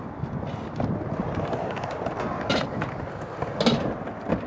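Wheels rolling over skatepark concrete and ramps, a steady rumble broken by several sharp knocks and clacks.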